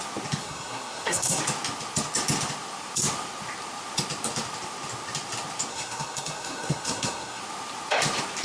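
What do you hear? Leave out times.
Latex rubber trousers squeaking and rustling as hands rub over them and the wearer shifts on an office chair.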